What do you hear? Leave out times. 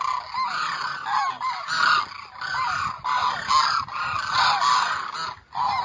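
A large flock of cranes calling overhead: many overlapping calls in a dense, constant chorus.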